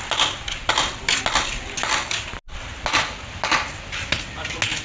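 Sledgehammer striking a concrete gate post to chip the concrete away around the embedded steel bars: sharp, separate knocks, about two to three a second.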